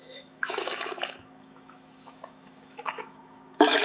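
A sip of wine taken from a glass with a short noisy draw about half a second in, then a louder splashy burst near the end as the wine is spat into a stainless steel cup.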